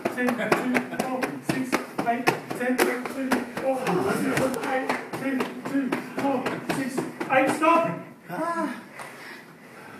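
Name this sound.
punches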